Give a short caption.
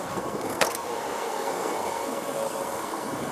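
Fillet knife slicing through a snook's scaled skin and flesh on a plastic crate, with a few sharp clicks, over a steady outdoor background hiss.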